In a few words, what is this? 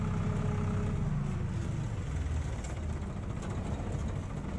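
tractor engine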